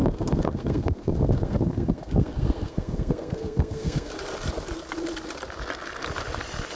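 Heavy wind buffeting on a small action camera's microphone, with rapid knocks and rattles from an off-road electric scooter riding over rough grass. The noise dies down over the second half as the scooter slows.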